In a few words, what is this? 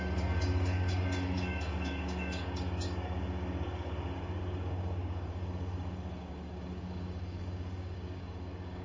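crossing bell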